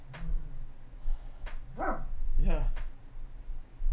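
A dog barking twice in quick succession, about two seconds in.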